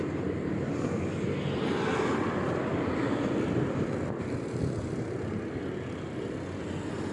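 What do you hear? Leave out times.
Steady road traffic noise mixed with wind rushing over the microphone of a moving bicycle, swelling a little a few times as vehicles pass.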